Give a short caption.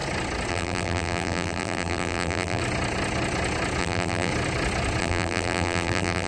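Tractor engine running steadily as it tows a wide ballast roller.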